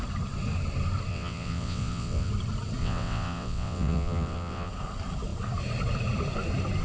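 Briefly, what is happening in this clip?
Underwater rush of fast spring water against a GoPro housing in strong current: a steady low rumble.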